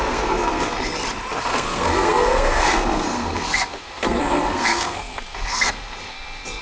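Traxxas X-Maxx RC monster truck's electric motor whining, its pitch rising and falling several times as the throttle is worked, over a low rumble of the tyres on gravel and grass.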